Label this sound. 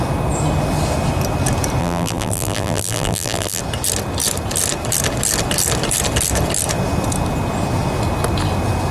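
ratchet wrench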